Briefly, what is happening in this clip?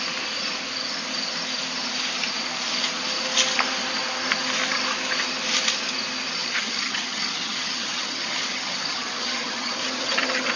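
Insects trilling steadily in a high, evenly pulsing chorus, over a faint low hum.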